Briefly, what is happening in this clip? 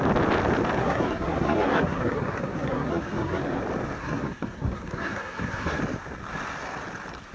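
Wind rushing over a helmet or body camera's microphone, with skis sliding over groomed snow during a downhill run.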